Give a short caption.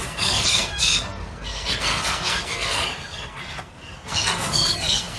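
Australian ringneck parrots calling: repeated shrill squawks and chatter throughout.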